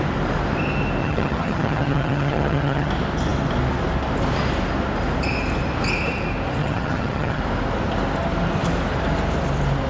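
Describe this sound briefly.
Hydraulic tailgate pump running steadily with a low hum as the van's rear tailgate lifts.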